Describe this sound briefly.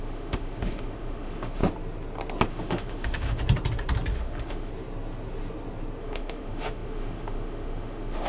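Typing on a computer keyboard: scattered, irregular key clicks.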